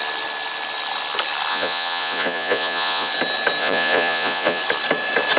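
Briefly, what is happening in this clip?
Hollow-chisel mortiser running with a steady motor whine. Its square chisel and auger bit are plunged into a wooden beam in several bouts of rapid chewing and knocking as the mortises are cut.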